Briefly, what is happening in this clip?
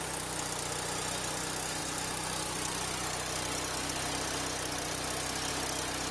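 Winnebago LeSharo's Renault 2.2-litre four-cylinder gasoline engine idling steadily, heard up close in the open engine compartment.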